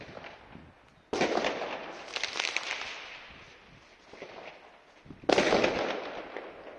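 Firecrackers and fireworks going off. Two loud bangs, about a second in and near five and a half seconds in, are each followed by crackling and a long fading echo off the surrounding apartment blocks. Smaller bangs come near the start and between them.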